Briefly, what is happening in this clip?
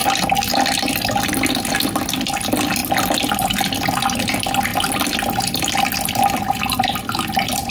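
Water running and trickling steadily, with many small drips.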